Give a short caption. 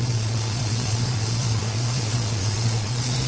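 A steady low background hum with a faint hiss above it, unchanging throughout.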